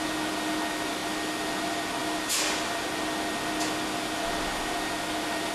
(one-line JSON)
{"title": "Poznan, Morasko University Campus - floor cleaner", "date": "2012-09-20 12:20:00", "description": "a guy cleaning the corridor floor with an electric machine.", "latitude": "52.47", "longitude": "16.92", "altitude": "94", "timezone": "Europe/Warsaw"}